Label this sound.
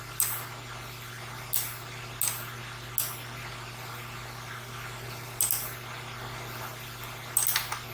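computer mouse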